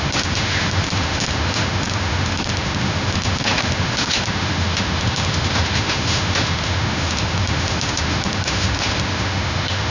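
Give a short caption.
Scattered light, irregular clicks and rustles from spiky chestnut burrs being handled in a woven bamboo basket and worked with a knife, with a small wood fire crackling alongside.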